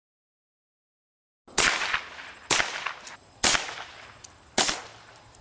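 Silence for about a second and a half, then five rifle shots at about one a second, each a sharp crack with a short echo.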